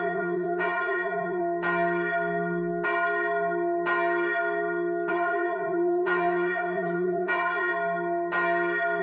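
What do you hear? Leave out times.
The large bell (bell 1, tuned f') of a church tower, swinging and ringing alone.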